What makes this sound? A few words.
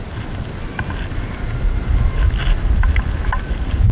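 wind noise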